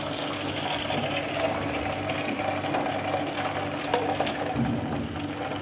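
Boiled horse gram dal and its cooking water being poured from a steel pot through a fine stainless-steel mesh strainer into a bowl: a faint, steady trickle and splash of draining liquid, with a few light metal clicks.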